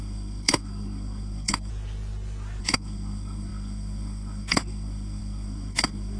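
Five computer mouse button clicks, spaced unevenly about one to two seconds apart, each a sharp press followed at once by a softer release, over a faint steady low hum.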